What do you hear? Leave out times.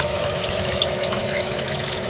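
Water running from the mixer tap of a pumped camping sink into the basin, with a steady hum underneath.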